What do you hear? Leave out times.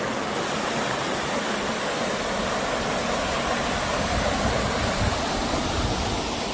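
Shallow stream running over rocks: a steady rush of flowing water.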